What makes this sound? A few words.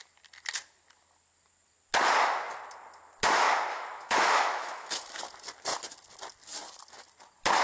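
pistol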